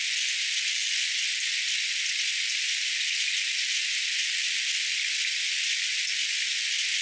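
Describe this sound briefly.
Steady, even hiss with faint scattered ticks, unchanging throughout, with no birdsong.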